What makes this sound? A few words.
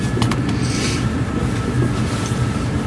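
camera handling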